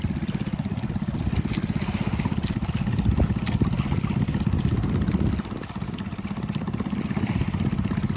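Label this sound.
boat engine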